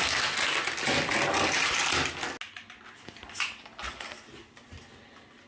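Plastic sink-siphon parts being handled and fitted together: clicking, clattering and rustling for about two and a half seconds, then only a few faint clicks.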